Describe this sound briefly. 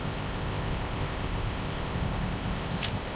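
Steady rushing outdoor background noise.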